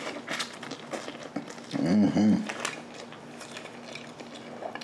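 A person eating instant noodles: soft chewing and small wet mouth clicks, with a hummed 'mm-mm' in two pulses about two seconds in.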